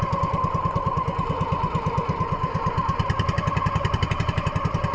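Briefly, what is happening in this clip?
Small engine of a motorized outrigger fishing boat (bangka) running steadily under way, with water splashing along the hull.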